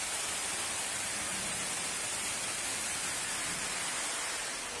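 Steam locomotive venting steam: a loud, steady hiss that starts to fade near the end.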